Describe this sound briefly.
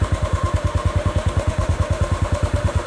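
2017 Royal Enfield Bullet 500's fuel-injected single-cylinder engine idling steadily, each firing pulse heard as an even, regular beat.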